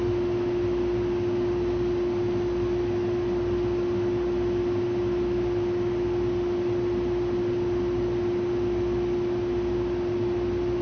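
A steady, unchanging pure tone with a faint low hum beneath it, from an unseen electrical or mechanical source.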